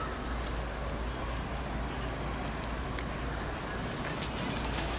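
Steady low rumble of distant city road traffic, with a faint even hiss above it.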